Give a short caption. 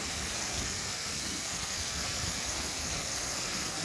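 Helmcken Falls, a tall waterfall partly encased in ice, pouring onto its ice cone: a loud, steady rush of falling water.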